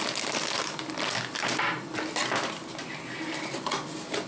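Clear plastic packaging crinkling and rustling as it is handled, with a few sharp clicks near the end.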